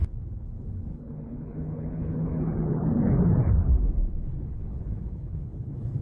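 Rocket engine rumbling at launch: a deep noise that swells to its loudest about three seconds in and then eases off.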